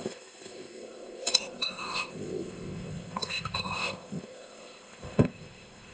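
Metal spoon clinking against a small brass bowl while scooping sugar: two pairs of sharp, ringing taps. A single harder knock follows near the end.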